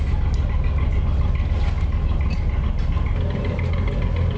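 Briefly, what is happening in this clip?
A boat's engine running steadily with a deep, low hum, heard from on board as the boat moves along a canal.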